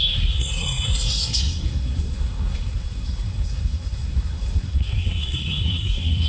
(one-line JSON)
{"title": "Morning sounds in Lagoni di Mercurago natural park.", "date": "2010-03-28 17:30:00", "description": "Italy, Arona. Nature park. Robin singing, airplane flying over, distant churchbell.", "latitude": "45.74", "longitude": "8.55", "altitude": "310", "timezone": "Europe/Berlin"}